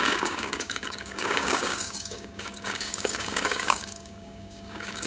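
Whole roasted coffee beans poured from a bag into a metal hand coffee grinder, rattling and clattering against the metal, in a couple of pours with a short lull about four seconds in.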